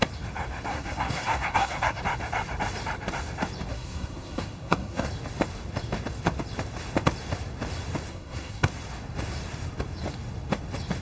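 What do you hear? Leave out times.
Cloth rustling with soft pats and small clicks as hands frisk a man's coat. The handling sounds come in scattered short bursts over a low steady background rumble.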